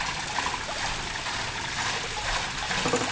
Sound effects > Other mechanisms, engines, machines
Listen to this! Fun water feature consisting of a water wheel and various elements.
Feauture, water, waterwheel, gurgle